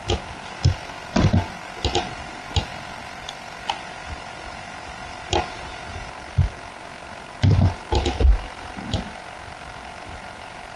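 Computer keyboard and mouse clicks: a dozen or so single taps spaced out, with a quick run of clicks about eight seconds in, over faint room tone.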